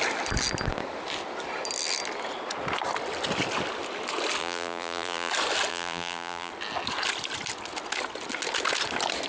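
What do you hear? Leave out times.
Fast river water running, with irregular splashes and clicks as a hooked pink salmon is reeled through the shallows onto a pebble bank.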